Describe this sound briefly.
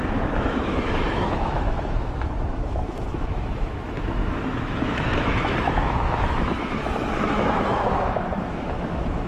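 Wind buffeting a GoPro's microphone while riding an e-bike along a trail: a steady low rush with a few brief swells.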